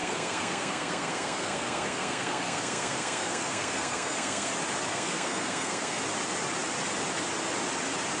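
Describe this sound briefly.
Small waterfall cascading over rocks: a steady rush of falling water.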